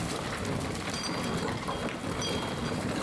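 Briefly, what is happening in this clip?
Steady rumbling from inside the rock as the Herrenknecht tunnel boring machine cuts toward the portal, with many small cracks and clatters of the shotcrete wall crumbling and bits falling. It is the sign that the machine is about to break through.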